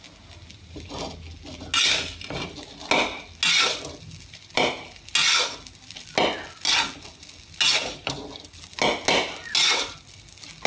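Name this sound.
wok spatula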